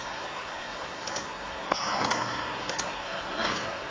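Several faint, sharp computer mouse clicks spaced irregularly over near-silent room tone, as dropdown options are selected on screen.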